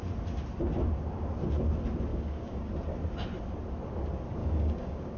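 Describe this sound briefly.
Low, steady rumble of an E5 series Shinkansen train running, heard inside the passenger cabin, with a few soft knocks.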